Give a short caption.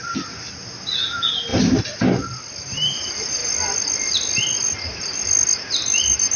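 Outdoor village ambience.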